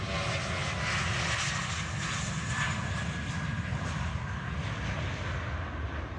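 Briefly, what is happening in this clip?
Airbus A320's twin IAE V2500 turbofans at takeoff power as the airliner rolls past and rotates.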